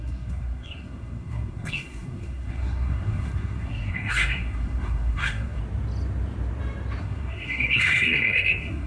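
Bird chirping: a few short, scattered calls, then a louder trilled call of about a second near the end, over a low steady rumble.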